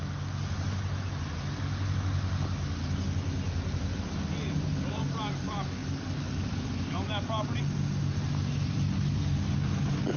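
A police car's engine running close by, a steady low rumble, with faint, indistinct voices a few times over it and a short laugh near the end.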